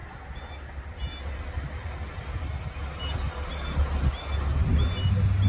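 Low, steady diesel-type engine rumble from the boom crane truck working the lift, swelling louder and higher in the last couple of seconds. A few short high chirps sound over it.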